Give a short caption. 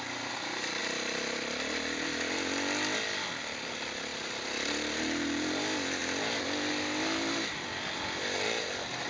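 Off-road motorcycle engine running under load on a rough dirt track, its revs climbing and dropping.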